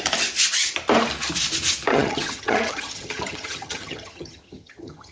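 Soft brush scrubbing a dishwasher's cylindrical mesh filter over a wet sink, with water splashing and a few sharp knocks about one, two and two and a half seconds in. The scrubbing dies away in the last two seconds.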